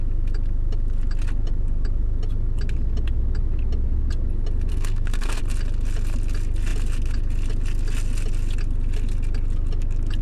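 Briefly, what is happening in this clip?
Steady low rumble of an idling car, heard inside the cabin, with scattered crinkling and clicks of plastic food bags being handled.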